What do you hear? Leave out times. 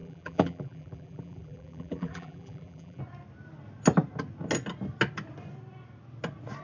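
Metal clinks and clicks of a T-handle wrench working on the washing machine's gearbox mounting bolts, loosening them. The clinks come irregularly.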